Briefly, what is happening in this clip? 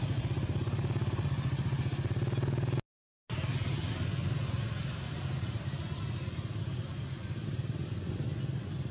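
Steady low drone of motor-vehicle engines, like motorbike traffic running continuously.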